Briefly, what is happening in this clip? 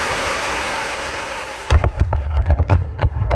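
Fireworks display.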